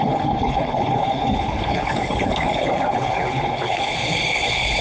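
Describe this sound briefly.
Scuba diver's regulator heard through an underwater camera housing.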